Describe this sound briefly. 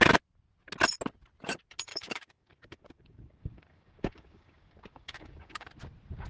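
Metal hand tools and bushing press pieces clinking, scraping and knocking while a rear suspension bushing is fitted.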